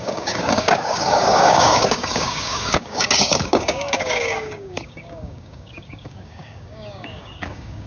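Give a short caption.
Skateboard wheels rolling across a concrete bowl.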